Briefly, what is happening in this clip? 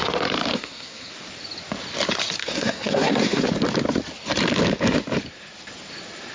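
A large paper oat sack with a woven plastic liner rustles and crinkles as its stitched top is pulled open and the sides are spread.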